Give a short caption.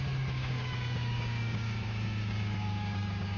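Legends race car's Yamaha motorcycle engine heard from inside the cockpit.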